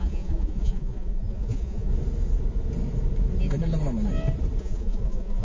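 Steady low rumble of a car's engine and road noise heard from inside the cabin, with brief voices about two-thirds of the way through.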